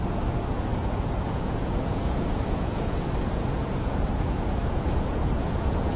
Tempelhofer Feld, Berlin, Deutschland - wind in grassland
a cold wind from south-west in dry gras and a group of poplar trees
(PCM D50)
Berlin, Germany, 27 December 2013, 13:30